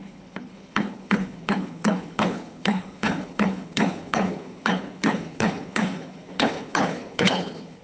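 Soft-faced mallet striking the machined metal housing of a Panzer I final drive, tapping the inner housing down into seat. The blows come evenly at about three a second, each with a short metallic ring.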